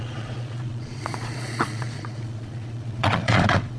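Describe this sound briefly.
Small hard makeup items clicking and rattling as they are handled, in three short clusters.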